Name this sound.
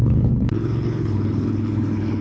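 ATV engine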